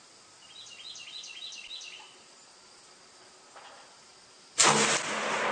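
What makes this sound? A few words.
rifle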